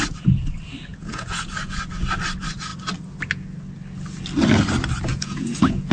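Rubbing and scraping of fishing gear against the wooden hull of an outrigger boat as a handline is worked off its spool, with scattered light knocks over a faint steady low hum.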